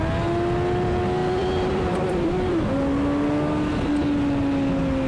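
Suzuki Hayabusa inline-four, breathing through a K&N air filter, pulling hard under acceleration. Its note climbs, drops suddenly about two and a half seconds in, then holds steady and eases slightly lower.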